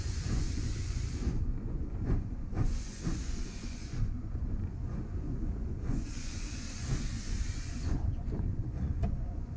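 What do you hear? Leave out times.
Ex-South African Railways 24 Class Berkshire (2-8-4) steam locomotive under way, heard from its tender: a steady heavy rumble from the running gear and exhaust.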